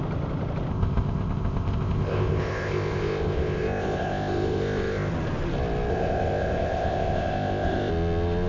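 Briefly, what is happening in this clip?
Motorcycle engine and wind rush while riding, a steady drone for most of the stretch.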